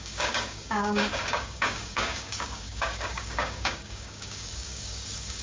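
Onions and chilli sizzling in a frying pan while being stirred, with irregular scraping strokes of the utensil against the pan. A steady, higher hiss comes in about four seconds in.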